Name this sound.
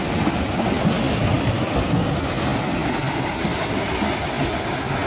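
splashing water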